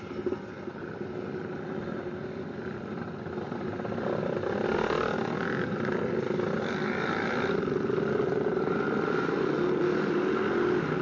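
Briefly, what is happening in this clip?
Motorcycle engines of a riding group running and pulling away, with road and wind noise.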